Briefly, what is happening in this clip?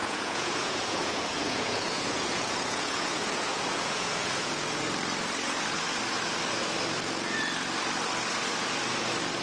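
Motorcycle engine running loud and steady as the bike rides around the vertical wooden wall of a Wall of Death drum, its note rising and falling over and over.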